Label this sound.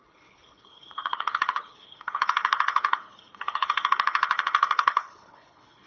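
woodpecker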